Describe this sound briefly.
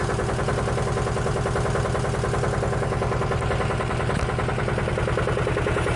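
Single-cylinder engine of a Buffalo 10 compact tractor idling steadily, freshly rope-started.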